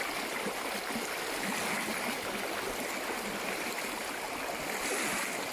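River water running steadily over stones, a continuous rushing hiss, with a brief louder swell about five seconds in.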